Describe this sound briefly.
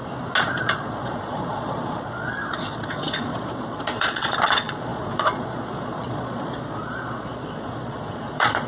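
Steel spoon clinking and tapping against a small steel cup as chilli powder is knocked out onto a steel plate.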